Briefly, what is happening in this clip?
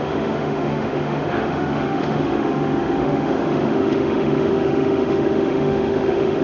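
Ship engines running.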